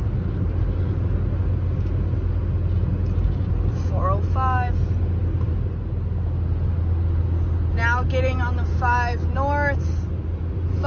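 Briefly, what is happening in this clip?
Steady low drone of road and engine noise inside a car cruising at freeway speed.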